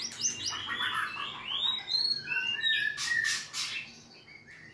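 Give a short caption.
White-rumped shama singing: bursts of rich whistled notes that swoop up and down, mixed with sharp clicks, with short pauses between phrases.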